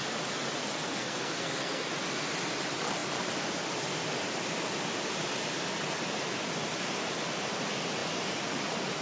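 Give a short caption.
Waterfall, a steady rushing hiss of falling and flowing water that stays even throughout.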